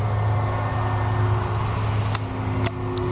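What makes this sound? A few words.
rifle shot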